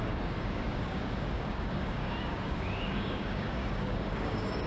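Steady hum of distant city traffic, a low even rumble of engines and road noise, with two faint short high sounds about two and three seconds in.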